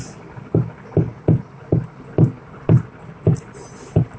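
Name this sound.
glue bottle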